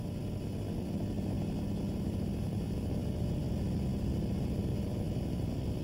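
Steady low hum and rumble of an old film soundtrack, with no distinct sound standing out.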